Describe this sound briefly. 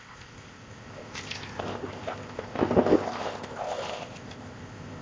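A hooked trout splashing at the surface in short, irregular bursts while it is played on a fly line, over the steady flow of a shallow river.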